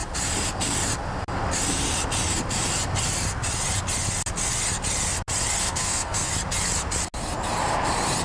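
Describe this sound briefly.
Aerosol can of green spray paint being sprayed onto a tractor fender: a steady high hiss, broken by many brief gaps as the nozzle is let up between passes.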